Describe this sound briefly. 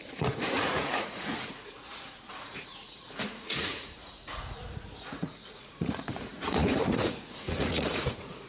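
Cardboard boxes being handled: a few sharp knocks.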